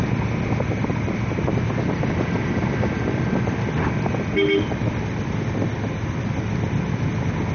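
Steady engine and tyre noise of a car driving, heard from inside the cabin. About four and a half seconds in, a two-note car horn gives two quick toots.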